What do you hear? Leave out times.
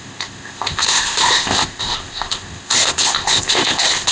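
Fidget toys and their plastic packaging being handled.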